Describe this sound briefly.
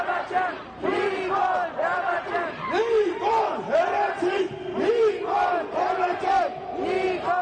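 A rally crowd shouting slogans, voices raised and high-pitched, continuing unbroken.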